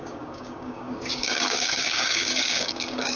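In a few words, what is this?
plastic bag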